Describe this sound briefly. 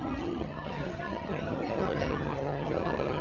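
Indistinct chatter of many voices in a busy restaurant dining room, with no single clear speaker.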